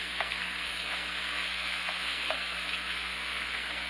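Thinly sliced onions, bell peppers and mushrooms sizzling steadily in oil in a frying pan, with a wooden spatula scraping and knocking against the pan a few times as they are stirred.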